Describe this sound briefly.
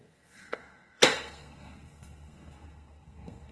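Plastic latches on a hard total station carrying case being unclipped.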